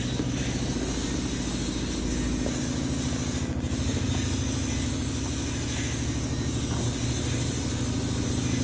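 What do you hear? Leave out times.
Washing machine running and vibrating hard: a steady, loud hum with a fast rattle.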